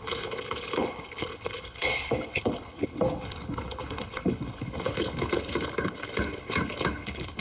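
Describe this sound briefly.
Hot tomato, vegetable and stock mixture poured from a steel saucepan into a slow cooker: liquid pouring with irregular plops and splats as chunks of vegetable land.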